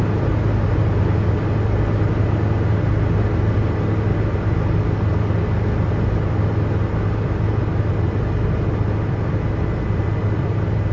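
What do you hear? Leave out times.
Steady low mechanical hum of a quadcopter drone's rotors, holding one even pitch with a faint thin high whine above it.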